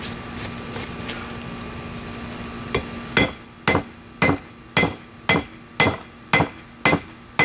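Hand hammer striking a glowing piece of steel held in tongs on an anvil, setting a forge weld. The blows start about two and a half seconds in and come evenly, about two a second.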